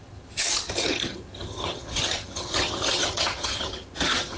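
Packaging crinkling and rustling as it is handled, a run of short, irregular faint rustles while the camera battery is unpacked.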